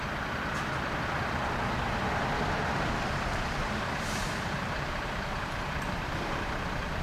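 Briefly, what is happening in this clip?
Heavy diesel truck engines running steadily.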